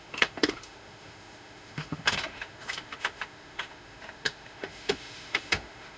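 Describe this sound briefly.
Drill press running, its bit cutting into the metal housing of a 1960s Duncan Duplex parking meter.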